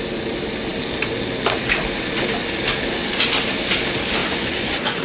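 Bacon strips sizzling in a cast iron skillet, a steady hiss with a few light ticks as more strips are laid into the pan.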